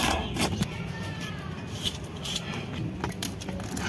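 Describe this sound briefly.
Knife blade scraping the scales off a large raw fish on a stone floor: a run of short, uneven rasping scrapes and clicks.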